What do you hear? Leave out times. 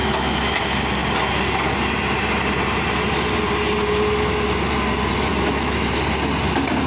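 Tata Hitachi Zaxis 470H excavator's diesel engine running steadily under load as the machine digs its bucket into blasted coal and rock, with a few faint knocks.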